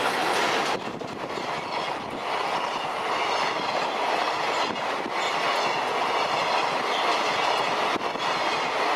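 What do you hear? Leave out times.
JR Freight EF210 electric locomotive hauling a container freight train passes close by.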